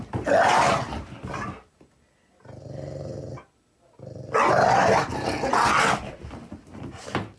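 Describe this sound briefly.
Dogs growling and barking in rough bursts while they play-fight.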